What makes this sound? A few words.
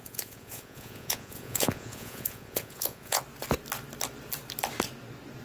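slime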